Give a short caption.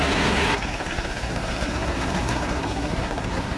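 Isuzu light truck's diesel engine running.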